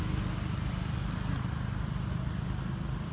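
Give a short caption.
A motor vehicle's engine running with a low, steady hum that slowly fades.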